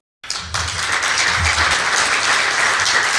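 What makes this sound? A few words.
audience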